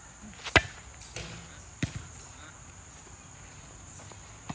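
Volleyball impacts in play: three sharp smacks of the ball, the loudest about a second in, another at two seconds and a lighter one near the end.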